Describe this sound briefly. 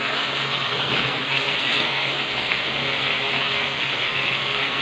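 Chicken livers simmering in soy sauce and broth in a stainless steel pot, bubbling and sizzling steadily.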